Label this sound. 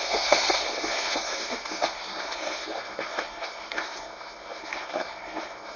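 dog splashing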